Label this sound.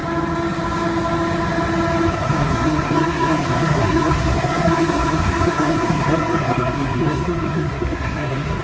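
train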